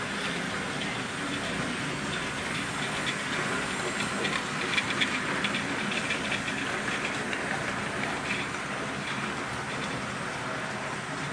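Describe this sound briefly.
Model trains running around the layout: a steady whir of motors and wheels on the track.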